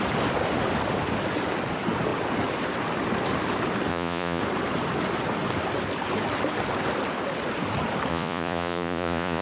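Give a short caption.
Fast-flowing floodwater of a river rushing steadily, a dense, even wash of water noise with no breaks.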